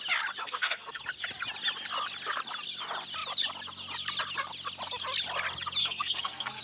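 A flock of chickens, hens and roosters together, clucking all at once as they crowd around their feed, many short calls overlapping continuously.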